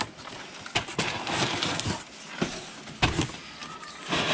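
Cardboard box rustling and scraping as a mountain-bike jump ramp is pulled and shifted inside it by hand, with several sharp knocks as the ramp bumps against the box.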